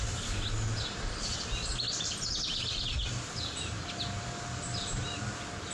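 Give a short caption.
Small songbirds chirping and calling.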